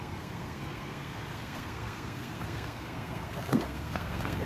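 Steady low rushing noise of wind buffeting the microphone over shallow floodwater flowing across a lawn.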